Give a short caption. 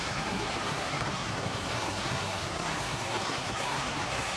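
Motorbike riding along at steady speed: wind rushing over the microphone with the bike's engine humming underneath.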